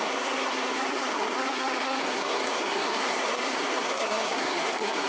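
Troy-Bilt Storm 2620 snowblower's engine running steadily, an even, unchanging hum.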